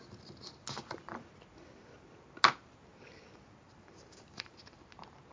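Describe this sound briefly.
Nesting doll being opened and its halves handled: scattered light clicks and scrapes.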